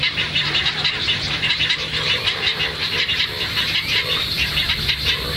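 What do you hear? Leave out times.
Outdoor nature ambience: a steady, dense chorus of rapid high-pitched chirps.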